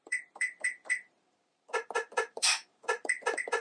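Hand-percussion samples triggered by finger taps on the Akai MPC Touch's pads. There are four quick, evenly spaced pitched hits, a short pause, then a faster run of about a dozen hits, one of them noisier and splashier.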